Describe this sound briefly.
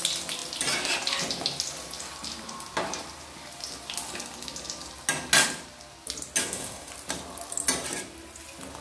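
Batter-coated chicken pakoras deep-frying in hot oil in an aluminium kadai: a steady sizzle with crackling and a few louder pops, starting suddenly as the pieces go into the oil.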